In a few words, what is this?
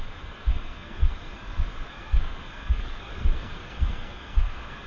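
footsteps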